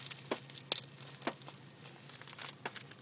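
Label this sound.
plastic bag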